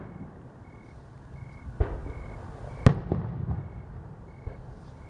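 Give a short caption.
Aerial firework shells bursting overhead.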